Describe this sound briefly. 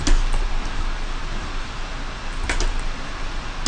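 Scattered sharp clicks of computer keys and buttons being pressed, some in quick pairs and triples, over a steady low hum.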